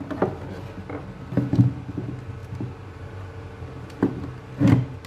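Plastic housing of a clock radio being handled and shifted by hand, giving a handful of scattered clicks and knocks.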